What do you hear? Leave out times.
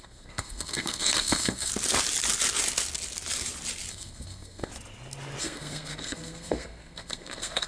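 Trading-card packaging being torn open and handled by hand: tearing and crinkling, with scattered taps and clicks.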